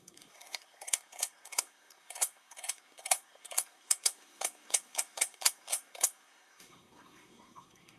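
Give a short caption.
Kitchen knife slicing spring onions on a wooden cutting board.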